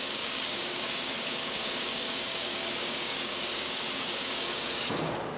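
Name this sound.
power tool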